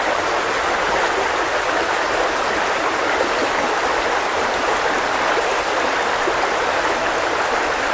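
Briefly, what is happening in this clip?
Creek water flowing steadily: an even, unbroken rush of running water.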